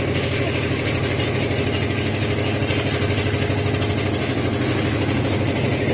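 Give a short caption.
Concrete mixer's engine running steadily at an even speed while it mixes concrete for a roof slab pour.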